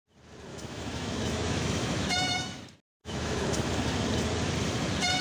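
Street traffic noise with a short, high vehicle horn toot. The sound cuts out for a moment about three seconds in, and the same noise and toot come again near the end.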